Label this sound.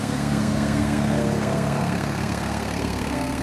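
engine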